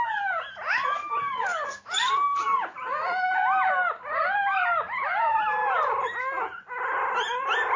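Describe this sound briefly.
A litter of young puppies, their eyes just opened, crying with many overlapping short whines that rise and fall in pitch, one after another without pause. Scattered faint clicks run underneath.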